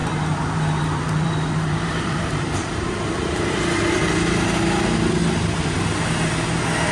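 Steady low hum of a motor vehicle engine running in the background, its pitch shifting slightly upward about three and a half seconds in.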